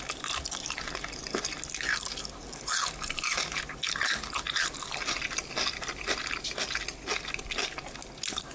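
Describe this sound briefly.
A person biting into and chewing a crispy fried chicken drumstick close to the microphones: irregular runs of sharp crunches from the crackly batter coating, with chewing between bites.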